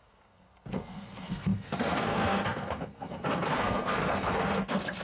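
A hand rummaging through a plastic bin of square-cut steel coil springs: loose metal springs clattering and scraping against each other. It starts about half a second in, after a quiet moment, and goes on as a dense, continuous jangle.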